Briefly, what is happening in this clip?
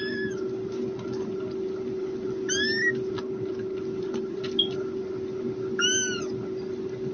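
Kittens about 18 days old mewing.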